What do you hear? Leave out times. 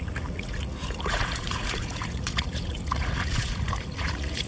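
Bare hands scooping and slapping through wet mud and muddy water: a steady run of squelches, splashes and trickles.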